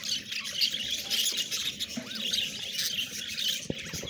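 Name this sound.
budgerigar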